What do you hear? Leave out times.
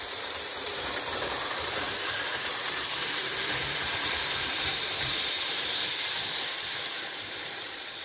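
A Märklin HO model train running on metal track: the F7 diesel model's electric motor and gears whir, and the wheels make a rattling clicking on the rails.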